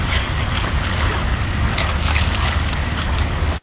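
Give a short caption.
Steady low rumble of wind buffeting the microphone, with faint scattered ticks.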